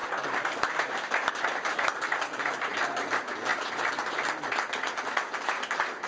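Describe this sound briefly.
A crowd applauding.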